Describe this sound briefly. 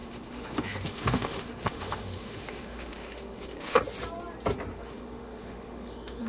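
Cardboard box and plastic packaging rustling and crinkling as a new hand blender is unpacked, with scattered irregular clicks and knocks of its parts being handled.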